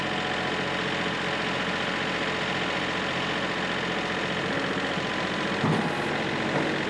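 Kubota L3902's three-cylinder diesel engine idling steadily, with a short thump about five and a half seconds in.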